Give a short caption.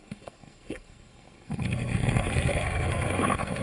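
Water heard underwater.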